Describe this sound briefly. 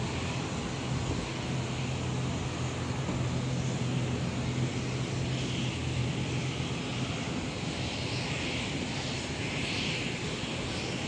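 Jet airliner noise on the apron: a steady drone with a constant low hum and a hissing rush that swells slightly now and then.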